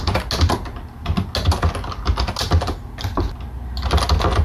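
Computer keyboard typing: quick, irregular key clicks in uneven runs with short pauses between them.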